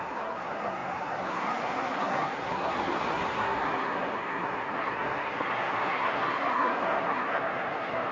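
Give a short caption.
Steady road traffic noise from a busy city street, a continuous rush of passing cars.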